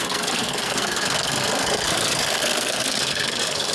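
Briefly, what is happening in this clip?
Live-steam Mamod/Bowman hybrid model locomotive chassis running fast with a rapid chuff and rattle of wheels on the rails.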